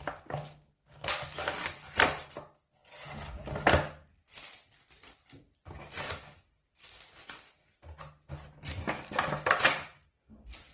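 Cardboard packaging being torn apart by hand and peeled off a plastic display case, in irregular bursts of tearing and rustling with short pauses.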